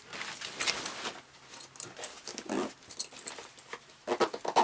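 Handling noise from a padded foil bag: foam and fabric rustling, with light scrapes and knocks, as a carbon foil mast is pressed into the bag's foam insert and the bag is closed. A denser run of quick rasps comes near the end and is the loudest part.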